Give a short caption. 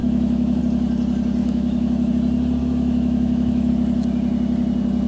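A short knock.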